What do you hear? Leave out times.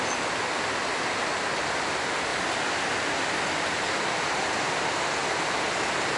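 A steady, even rushing noise, like a hiss or a fan, with no change in level or pitch.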